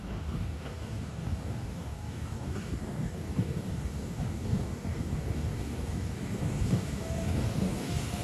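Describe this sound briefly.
JR West Thunderbird limited express electric train pulling out along the platform, its wheels rumbling on the rails as it gathers speed.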